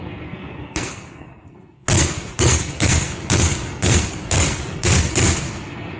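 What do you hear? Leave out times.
Fireworks display.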